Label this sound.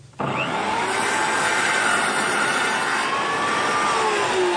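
mitre saw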